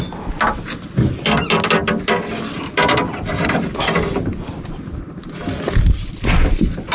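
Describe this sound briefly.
A hooked hampala barb splashing at the surface as it is brought to a landing net, with the net and its frame clattering and knocking against the boat as the fish is lifted aboard.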